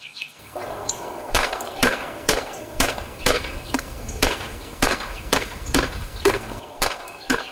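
About a dozen sharp knocks, evenly spaced at roughly two a second, over a steady rushing noise that stops shortly before the last knocks.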